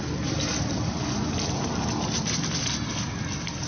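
Dry fallen leaves crackling and rustling in short, irregular bursts as young monkeys wrestle on them. Under it runs a steady low rumble, like an engine running.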